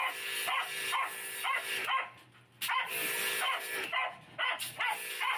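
A dog barking in quick, short, high yips, two to three a second, over the steady hiss of a hose spray wand. The spray cuts out briefly about two seconds in.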